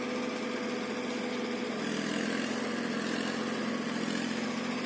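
Mahindra 585 DI tractor's four-cylinder diesel engine idling steadily.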